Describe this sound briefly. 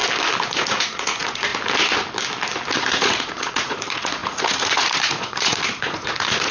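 Glossy plastic candy bag crinkling loudly as hands squeeze and pull at its sealed top to tear it open.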